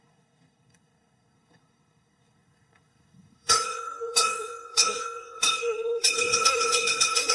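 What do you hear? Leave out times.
Large camp bell hung in a wooden frame, rung by hand as the reveille wake-up signal.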